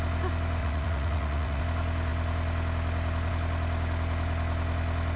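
Komatsu D31 bulldozer's diesel engine running steadily at idle, a strong low hum with no change in speed.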